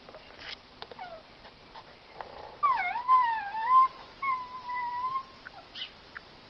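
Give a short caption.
Puppies whimpering.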